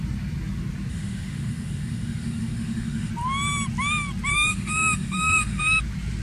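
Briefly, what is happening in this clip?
Baby macaque crying.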